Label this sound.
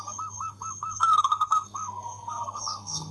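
zebra dove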